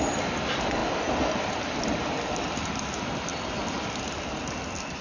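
Hamburg U-Bahn electric train rolling past on the embankment: a steady rush of wheel and rail noise that comes up at once and slowly fades over about five seconds as the train moves away.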